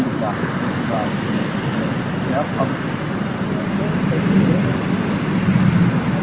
Wiesbaden, Kurpark, Gespräch
fontäne, Umgebungsgeräusche und Telefonierer ...
Wiesbaden, Germany